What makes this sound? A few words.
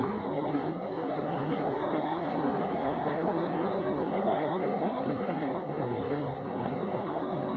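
train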